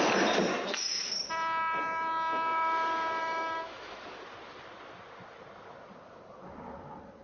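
A lifeboat launching down a slipway: a loud rush of splashing water as the hull enters the sea, then a horn blast held for about two seconds, then quieter steady noise.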